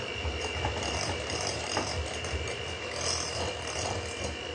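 Electric hand mixer running steadily with a constant high whine, its beaters whisking eggs and sugar together in a mixing bowl.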